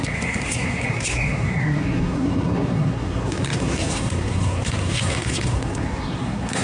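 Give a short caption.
Clicks and rustles of a plastic power adapter and its cable being handled and unwound.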